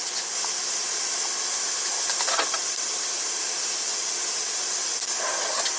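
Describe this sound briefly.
Lotus-root slices sizzling steadily in oil in a frying pan, with a few short sharp clicks and taps from sauce and mayonnaise bottles being handled.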